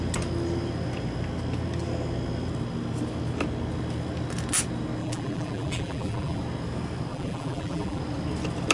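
A screwdriver working the screw of a barrier terminal block to fasten a crimped ring terminal, giving a few faint metal clicks, the sharpest about four and a half seconds in and another near the end, over a steady low hum.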